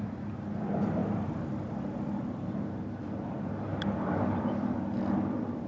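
A putter strikes a golf ball once: a single sharp click about four seconds in. Under it runs a steady low engine-like drone.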